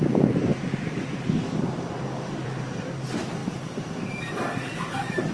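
Keith walking floor in a live-floor trailer running: its metal floor slats slide and clatter over a steady low hum, with a few squeals near the end.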